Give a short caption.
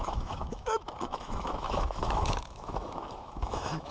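Trek Session 9.9 downhill mountain bike ridden fast down a dirt trail: a steady rush of tyres on loose dirt with the bike rattling and knocking over bumps.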